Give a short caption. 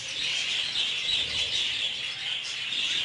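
A flock of budgerigars chattering and warbling without pause, a dense, steady stream of high chirps.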